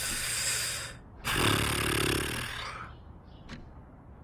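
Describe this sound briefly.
A man's close-miked breathing: a deep in-breath.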